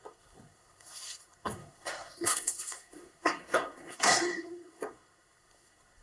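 A hinged side cover panel on a Volvo FH truck being handled and shut: a string of knocks and clacks, the loudest about four seconds in with a brief ring.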